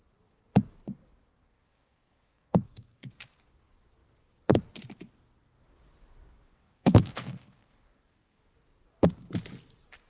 Sound effects > Natural elements and explosions
Falling cone to the ground